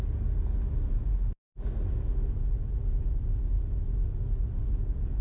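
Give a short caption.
Car driving, heard as a steady low rumble of engine and road noise.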